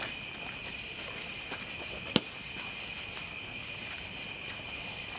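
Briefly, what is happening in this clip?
A steady chorus of night insects keeps up a continuous high trill, over a campfire crackling with scattered small pops.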